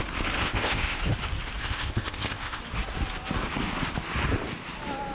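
Mountain bike descending a muddy, slushy trail: tyres rolling through mud and wet snow, with the bike rattling and knocking over bumps and wind rumbling on the microphone.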